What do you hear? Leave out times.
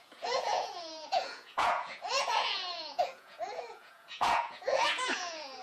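A baby laughing in repeated bursts of giggles and belly laughs, with a dog barking in short sharp barks between the laughs.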